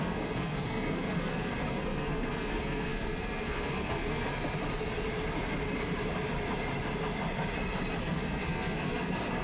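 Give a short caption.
Empty CSX coal hopper cars rolling past: a steady, loud rumble and clatter of steel wheels on the rails.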